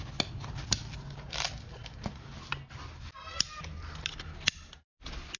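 A nylon tactical dog harness being handled and fitted: fabric rustling and scraping with sharp clicks of straps and plastic buckles. The sound cuts out twice briefly near the end.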